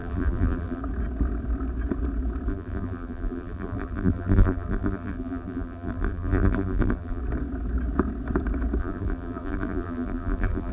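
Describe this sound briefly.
Wind buffeting a moving camera's microphone.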